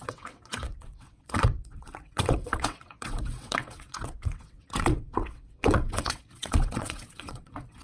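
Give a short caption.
Clear jiggly slime squeezed and kneaded by hand, giving a quick, irregular run of wet clicks and pops.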